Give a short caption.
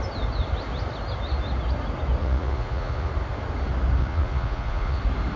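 Low, uneven rumble of a distant diesel locomotive approaching along the track, over outdoor background noise.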